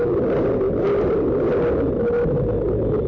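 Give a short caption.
Several vehicle engines revving up and down at once, their rising and falling pitches overlapping.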